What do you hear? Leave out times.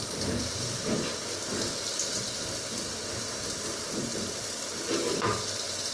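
Steady sizzle of food frying in a covered grill pan, with several sharp knocks and clatters.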